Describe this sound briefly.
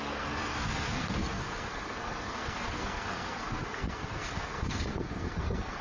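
Street traffic noise: motor vehicles running on the road beside the sidewalk, a steady wash of engine and road sound.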